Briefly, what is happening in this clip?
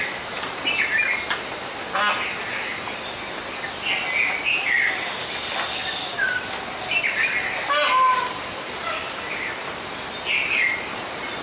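Outdoor birdsong ambience.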